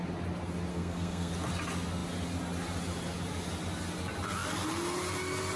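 Steady low machine hum, with a brief tone that rises and falls about four and a half seconds in.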